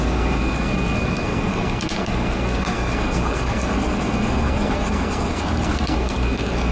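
Wacom Cintiq Companion 2 cooling fan running with a steady hiss and a thin high whine. A stylus scratches and taps on the tablet's screen, with three sharp clicks, the loudest about two and a half seconds in.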